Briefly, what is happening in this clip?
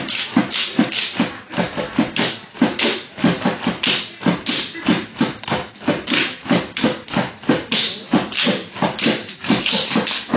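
Saman dance.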